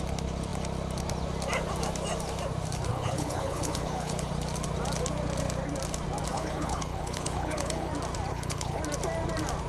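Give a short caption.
Racing horses trotting on asphalt, their hooves clip-clopping steadily as they pull light two-wheeled racing carts, over a constant low engine hum from the vehicle running ahead of them. Voices shout throughout.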